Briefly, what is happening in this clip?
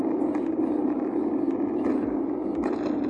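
Car interior noise while driving: a steady drone of engine and road noise heard from inside the cabin.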